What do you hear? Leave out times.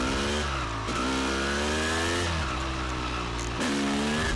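Honda CR250R single-cylinder two-stroke engine, heard close up from the handlebars, revving up and dropping back several times as the bike accelerates through the gears.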